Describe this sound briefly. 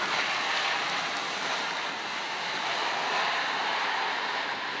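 Airbus A380 rolling out on the runway just after touchdown, its four jet engines giving a loud, steady rush of noise.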